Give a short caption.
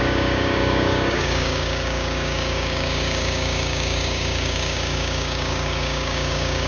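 Petrol pressure washer's 8 hp, 223 cc engine running steadily under load, driving its triplex pump, with the hiss of high-pressure water spraying from a bent nozzle wand.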